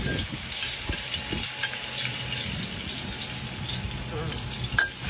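Metal spatula scraping and tapping around an aluminium wok as a pounded pepper and celery-root paste starts to fry in a little oil, over a steady rushing noise. There is one sharp clink near the end.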